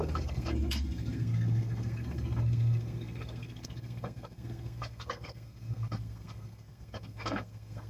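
Low rumble of a phone microphone being handled and rubbed against clothing, with a few small clicks and rustles scattered through and a cluster near the end.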